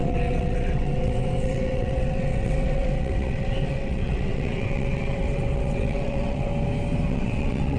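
Delhi Metro train running, heard from inside the coach: a steady rumble of wheels on track with an electric motor whine that rises slowly in pitch as the train gathers speed.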